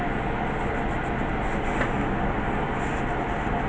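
Graphite pencil drawing straight lines on sketchbook paper, with faint scratchy strokes over a steady background hum.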